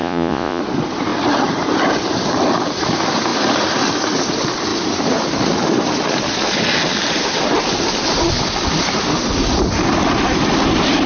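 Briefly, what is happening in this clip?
Snowboards sliding and scraping over packed snow, a steady rushing noise, with wind buffeting the microphone.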